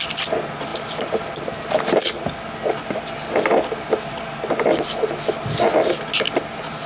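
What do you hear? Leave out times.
Brass gasoline lighter being handled and worked on by hand: irregular light metal clicks and taps, with some scraping and rubbing.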